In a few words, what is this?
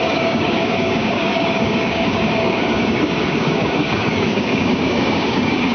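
train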